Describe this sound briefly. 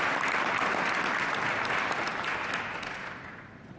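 Crowd applauding.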